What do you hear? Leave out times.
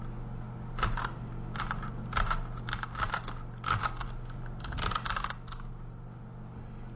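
Typing on a Redragon Kumara K552 mechanical keyboard with lubed Outemu Red switches: irregular clusters of key clicks as whole words are stroked as steno chords, over a steady low hum.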